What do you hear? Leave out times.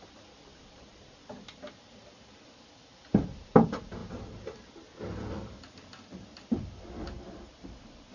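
Corrugated roofing sheet being handled and laid on a wooden roof frame.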